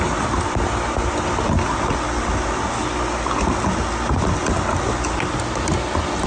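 A cap frame being worked off a multi-needle embroidery machine's cap driver by hand: scattered clicks and knocks of plastic and metal over a steady low hum.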